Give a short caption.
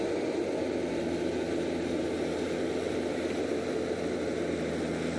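JCB 3DX Super backhoe loader's diesel engine running steadily while the backhoe arm works the soil. Its note strengthens and eases a few times as the hydraulics take load.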